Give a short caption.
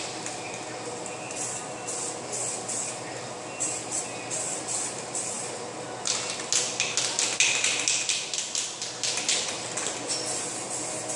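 Aerosol spray-paint can hissing in many short bursts as paint is sprayed on.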